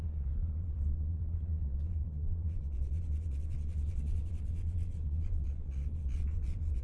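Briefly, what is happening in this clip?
Charcoal scratching and rubbing on drawing paper in quick repeated strokes, shading in a cheekbone, in two spells.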